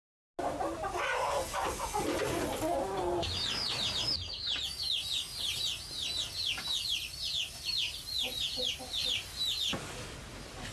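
Chickens: a hen clucking, then a long run of high, falling peeps, about three a second, that stops suddenly near the end.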